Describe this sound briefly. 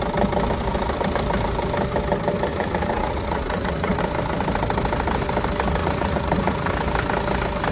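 Renault Master van's engine running steadily at idle with a misfire, logged as fault code DF065, that four new injectors have not cured.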